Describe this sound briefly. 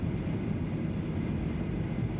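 Cabin noise of a Boeing 737-800 taxiing: a steady low rumble of engines and airflow.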